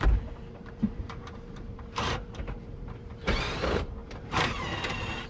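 Cordless DeWalt drill-driver backing out dash screws, in three short runs whose motor whine rises and falls in pitch, the last about a second long. Small clicks and rattles of tools and parts come between the runs, over a steady hum.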